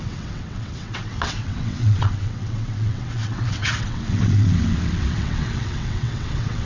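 Steady low rumble that swells about four and a half seconds in, with a few sharp clicks and rustles from a knife working through a fish on a plastic sheet.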